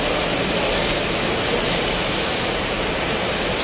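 Compressed-air paint spray gun (gravity-feed, cup on top) spraying paint onto a car bumper: a steady, even hiss of air and atomised paint. The hiss turns duller for about a second near the end.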